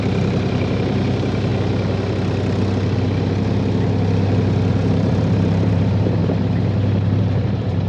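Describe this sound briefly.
A heavy engine running steadily, a deep even drone.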